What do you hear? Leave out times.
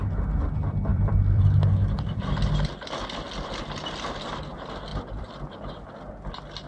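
A Doppelmayr three-seat chairlift's haul rope and chair grips running over a tower's sheave rollers: a rattling clatter that swells and fades in waves as chairs pass.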